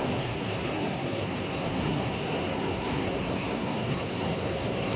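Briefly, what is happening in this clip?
Organic fertilizer pellet production line machinery running: a loud, steady mechanical drone of motors, fans and conveyors, with a few faint steady tones in it.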